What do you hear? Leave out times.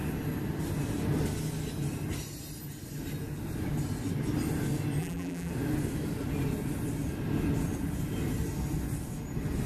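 Double-stack intermodal container cars rolling past: a steady rumble of steel wheels on rail, with a few brief, faint high-pitched wheel squeals here and there.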